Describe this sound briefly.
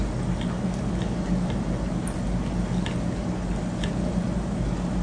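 Metal spoon stirring stock in a plastic measuring cup, with scattered faint light ticks of the spoon against the cup, over a steady low hum.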